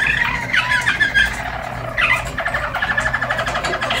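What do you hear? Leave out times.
Harz Roller (German Roller) canaries singing.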